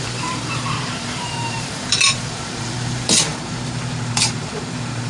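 A metal ladle knocks against the rim and sides of an aluminium wok three times, about a second apart, over a steady low hum.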